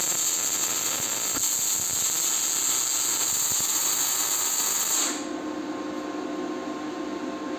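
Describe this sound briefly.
Electric arc welding on sheet steel: a long continuous weld run with a steady crackling hiss.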